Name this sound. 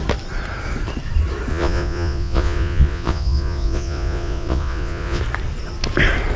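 footsteps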